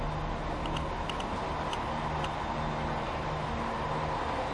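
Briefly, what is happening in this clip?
Steady low hum of the diesel railcar's engine running, heard from inside the passenger car.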